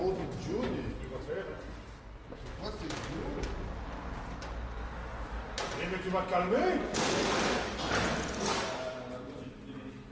Court-St.-Étienne, Belgique - The warehouse
People working, prepairing future roadworks, they store traffic signs.